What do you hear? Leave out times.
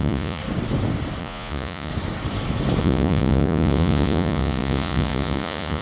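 John Deere 6630 tractor's diesel engine working under load while pulling a plough through the soil.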